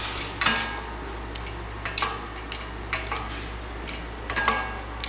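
Pump handle of an Ironton 20-ton bottle jack in a shop press being worked, giving uneven metallic clicks and clanks about twice a second as the jack's ram extends downward.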